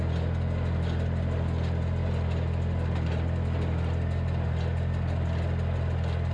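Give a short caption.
Massey Ferguson 245 tractor engine running steadily under load while pulling a working Massey Ferguson square baler through hay.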